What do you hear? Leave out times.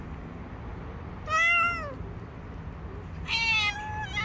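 Tabby cat meowing: one short, loud meow.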